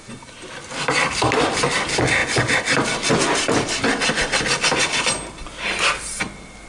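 Rhythmic hand scraping on the cut end of a copper pipe as its inside burr is reamed away before soldering, about two to three rasping strokes a second, pausing near the end.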